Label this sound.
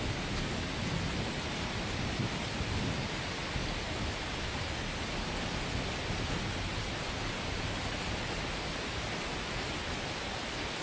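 noise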